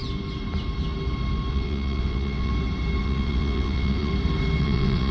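An Indian Railways WAG-12B twin-section electric freight locomotive approaching with its wagons. A low rumble of wheels on rail and a faint steady electrical whine grow steadily louder as it nears.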